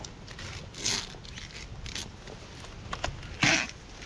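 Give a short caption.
Crackling and crunching of dry leaves and twigs on a forest floor, with about five sharp snaps at irregular intervals.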